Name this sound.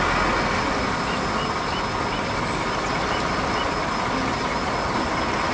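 road traffic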